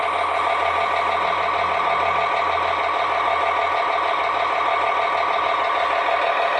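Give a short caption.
A custom 1/16-scale RC M35A2 6x6 wrecker truck running, giving a steady, unbroken truck-like engine drone that holds level throughout.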